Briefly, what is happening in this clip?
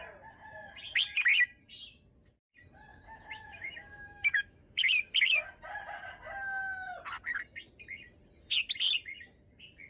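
Red-whiskered bulbul singing.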